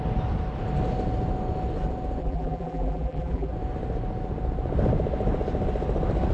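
Steady engine drone with a low rumble and a single held tone, joined by a fast pulsing beat about four and a half seconds in.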